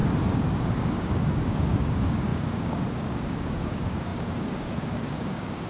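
Storm wind and rain in a steady rushing noise, with no thunder strokes, easing slightly over the few seconds.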